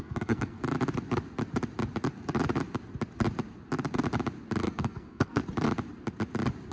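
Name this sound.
fireworks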